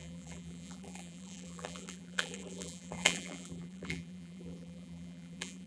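A few faint, irregular clicks and taps as a utility knife and a coaxial cable are handled on a work mat, over a steady low hum.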